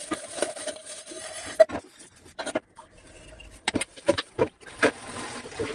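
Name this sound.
dishwashing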